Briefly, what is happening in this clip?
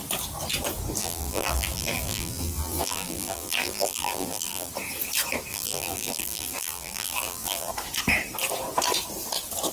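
Close-miked chewing and lip-smacking of people eating makai dhido (maize-flour porridge) and chicken curry by hand: a steady stream of short wet smacks, with a few louder mouthfuls standing out.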